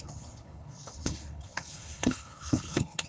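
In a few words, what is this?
tool handling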